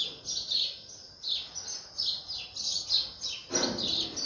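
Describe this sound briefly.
Small birds chirping in quick, continual short notes.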